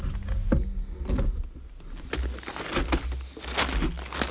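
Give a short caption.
Handling noise from the action camera being moved and set in place: scraping, rustling and a few knocks over a low rumble.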